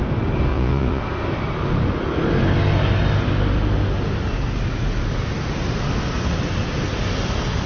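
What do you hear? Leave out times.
Busy city road traffic.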